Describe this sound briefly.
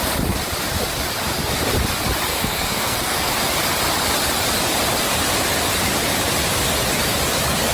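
Tortum Waterfall pouring over a rock face: a steady rush of falling water.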